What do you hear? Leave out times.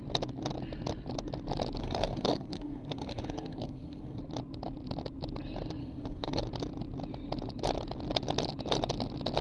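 Wind rushing over the microphone of a bike-mounted camera on a moving road bicycle, with tyre road noise and a constant fine rattling through the bike.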